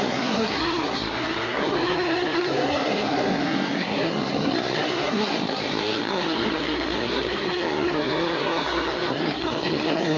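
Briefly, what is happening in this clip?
Dirt-track racing motorcycles racing past, their engines revving up and down again and again as the riders slide through the bends.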